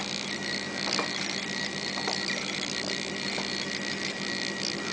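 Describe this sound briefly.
Steady background hum and hiss.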